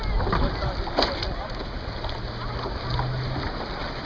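Shallow seawater lapping and splashing around a microphone held just above the surface, in a steady wash with scattered small splashes. A low steady hum comes in for about a second past the middle.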